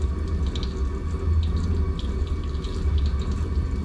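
Water running from a scrub-sink faucet into a stainless steel basin, with irregular splashes as forearms are rinsed under the stream at the rinse stage of a surgical hand scrub. A steady low rumble lies underneath.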